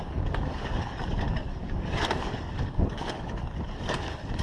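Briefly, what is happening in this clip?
Wind buffeting the microphone, with the jib's sailcloth flapping and rustling as it is lowered down the forestay and bundled by hand. Several sharp clicks and knocks come through the wind noise.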